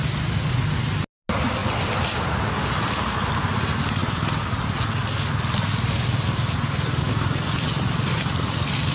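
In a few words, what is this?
ambient noise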